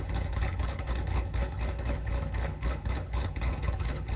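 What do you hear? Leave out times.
Chevrolet Camaro SS 6.2-litre V8 with an aftermarket camshaft and Corsa Sport exhaust, heard at the tailpipes.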